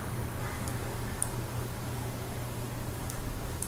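Computer mouse button clicking: two pairs of short, light clicks, one pair about a second in and one near the end, over a faint steady low hum.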